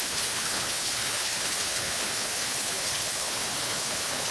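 Small waterfall falling down a rock face: a steady, even rushing hiss.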